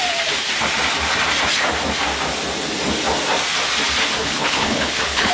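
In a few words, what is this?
pet dryer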